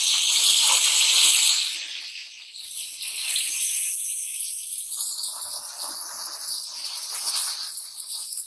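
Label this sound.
frying oil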